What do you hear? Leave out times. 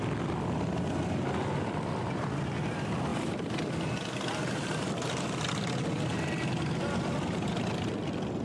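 A large group of motorcycle engines running together, loud and steady.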